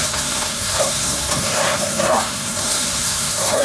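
Onion and sauerkraut sizzling as they fry in a pan, stirred with a few short scrapes against the pan.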